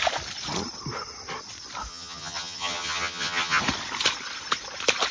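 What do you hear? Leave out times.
A dog splashing and scrambling through wet mud, making irregular slaps and squelches. Insects chirr steadily behind it.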